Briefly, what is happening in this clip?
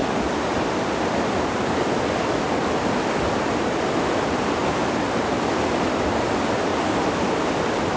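Grade 4 whitewater rapid on an alpine river: water rushing and churning over boulders in a steady, unbroken wash of noise.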